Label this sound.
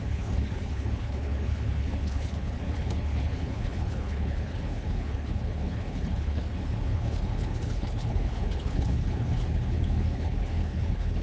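tractor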